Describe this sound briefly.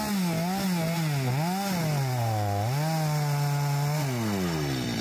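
Two-stroke chainsaw at full throttle sawing xà cừ (khaya) wood.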